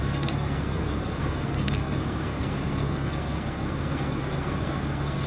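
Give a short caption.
A slow line of police vehicles driving past: steady engine and tyre noise over a low rumble, with a low hum that comes and goes.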